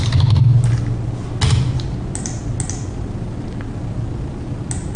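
Scattered sharp computer clicks, about nine spread unevenly, as entries are picked from dropdown menus on a web form.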